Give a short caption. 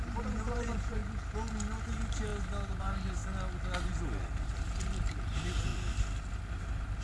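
Wind rumbling steadily on the microphone, with faint distant voices now and then.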